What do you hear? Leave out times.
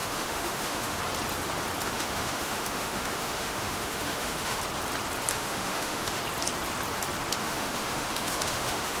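Steady rain on a window pane, with scattered sharp ticks of single drops striking the glass.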